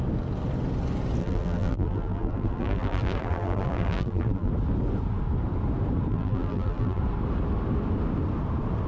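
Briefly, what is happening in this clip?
Motorbike riding at speed: wind buffeting the microphone over the steady running of the engine.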